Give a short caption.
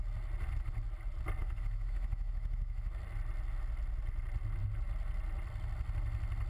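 A 31 hp Mudbuddy Hyperdrive surface-drive mud motor runs steadily, pushing a jon boat along, with a heavy low rumble. A few short knocks stand out above it.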